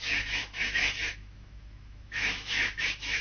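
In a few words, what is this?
drawing on paper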